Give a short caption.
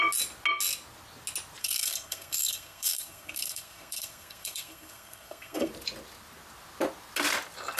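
Ratchet wrench clicking in irregular runs of sharp clicks as the brake hose fitting is tightened into a new rear brake caliper.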